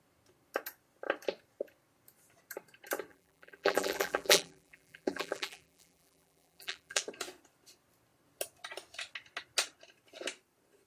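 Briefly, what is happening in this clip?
Irregular metallic clicks and clinks of an Allen key turning a screw into the Z-axis bottom bearing block on a metal 3D printer frame.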